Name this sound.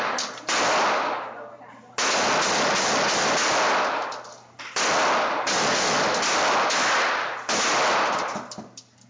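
gunshot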